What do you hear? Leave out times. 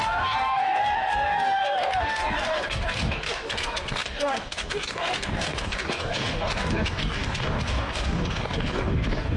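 Runners' feet pounding on tarmac in a running pack under a steady rumble of movement noise, with indistinct voices throughout.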